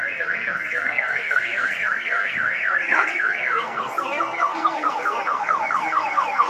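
Car alarm siren sounding loudly: a tone sweeping rapidly up and down about four times a second, then switching about halfway through to faster repeated falling sweeps as the alarm cycles to its next pattern.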